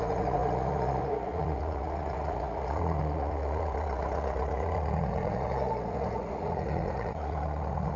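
UAZ-469 off-road vehicle's engine labouring through deep mud, its note rising and falling several times as the throttle is worked.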